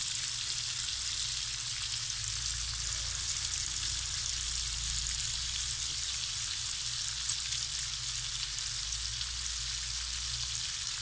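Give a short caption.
Bacon strips frying in a pan in their own rendered fat: a steady sizzle.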